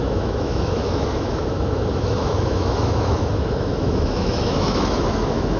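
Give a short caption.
Steady engine and road noise from a vehicle driving in traffic, a continuous low rumble.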